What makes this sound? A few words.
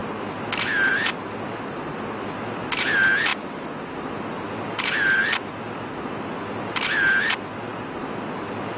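camera shutter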